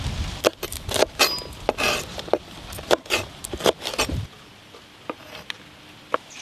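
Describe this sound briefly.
A large knife chopping green chillies on a wooden cutting board: sharp chops in irregular runs, with quieter stretches between.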